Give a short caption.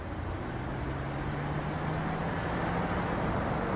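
Road traffic.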